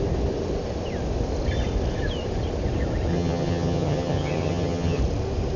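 Steady low outdoor rumble with faint, scattered bird chirps and short whistles coming and going over it.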